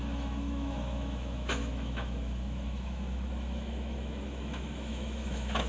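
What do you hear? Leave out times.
Kobelco SK135SR excavator's diesel engine running steadily under load as it digs and spreads soil.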